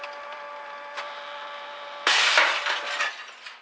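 A steady hum, then about two seconds in a loud crack and shatter of glass lasting about a second: a photocopier's glass platen breaking under a man sitting on it. A short cry that falls in pitch comes at the very end.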